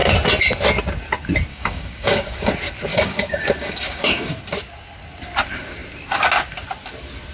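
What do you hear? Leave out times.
Irregular metallic clinks and knocks of a spanner on bolts as the plastic engine cooling cowl of a two-stroke three-wheeler is fitted and tightened down.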